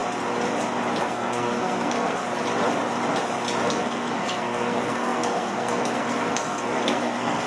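Treadmill running under a walker: a steady motor hum with belt noise and rain falling. The owner, smelling smoke, worries the treadmill may be overheating.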